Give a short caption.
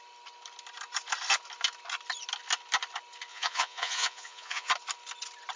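Hard black plastic countertop form strips being set down and knocked against a plywood top: a few sharp knocks over a steady low hum.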